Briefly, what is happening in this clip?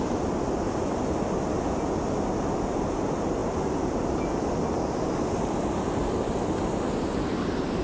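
Steady wind rumble on the microphone, mixed with the wash of river water around a small open boat.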